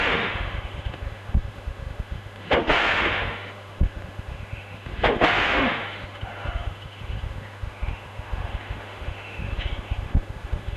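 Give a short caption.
A whip lashing a man's bare back during a flogging: a series of sharp cracks, each trailing off quickly.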